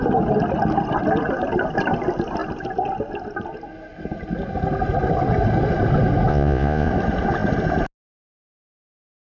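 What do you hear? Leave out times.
Scuba breathing underwater through a regulator: long stretches of exhaled bubbles gurgling and rumbling, swelling and fading with each breath.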